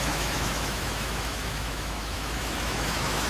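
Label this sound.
waterfall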